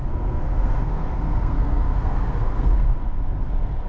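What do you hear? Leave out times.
A car on the move: a steady low rumble of road and engine noise.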